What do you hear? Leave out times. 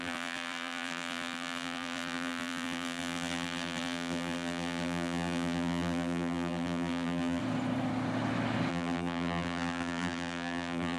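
John Deere tractor diesel engines pulling corn planters: a steady engine drone with a clear hum.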